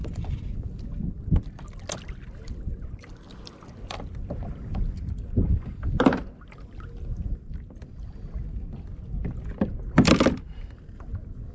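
Water sloshing and slapping against a kayak's hull on a choppy sea, over a steady low rumble, with scattered small knocks and two louder knocks about five and a half and ten and a half seconds in.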